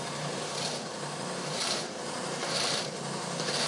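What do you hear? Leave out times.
Ridgid oscillating edge belt/spindle sander running.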